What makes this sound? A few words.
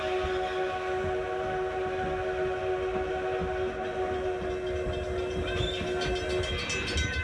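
steam whistle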